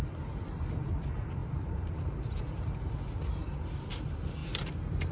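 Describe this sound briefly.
Steady low rumble of a car heard from inside the cabin.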